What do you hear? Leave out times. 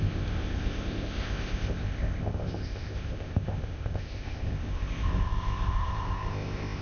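Loud, steady wind rushing over the microphone of a camera moving at downhill speed.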